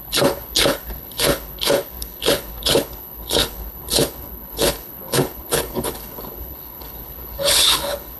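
Kitchen knife slicing green onion on a cutting board: a steady run of sharp knocks about two a second for some six seconds. Then a brief scraping sound just before the end, as the blade gathers the sliced onion.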